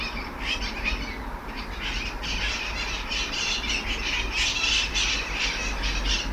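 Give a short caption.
A flock of mitred parrots squawking: rapid, harsh, repeated calls in long bouts with short lulls between them, over a steady low rumble.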